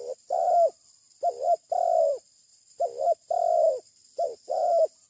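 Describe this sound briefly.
Spotted dove cooing, loud and close.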